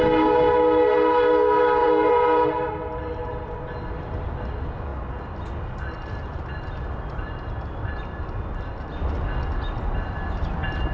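Train horn sounding a long chord of several notes at once, cutting off about two and a half seconds in, followed by a steady low rumble.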